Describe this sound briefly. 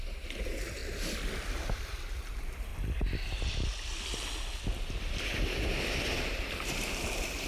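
Small waves washing up onto a sandy beach.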